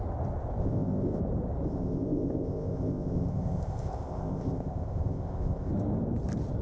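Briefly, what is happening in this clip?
2017 Specialized Stumpjumper mountain bike rolling along a dirt singletrack: a steady low rumble of tyres and wind on the GoPro's microphone, with a few light clicks and rattles from the bike.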